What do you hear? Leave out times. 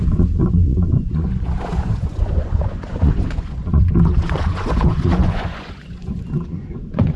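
Wind rumbling on the microphone, with water splashing as a hooked bass thrashes at the surface beside the boat.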